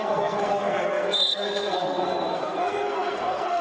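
A referee's whistle blown once about a second in, a sharp start then a held high tone, signalling the start of the bout, over men's voices calling out in the hall.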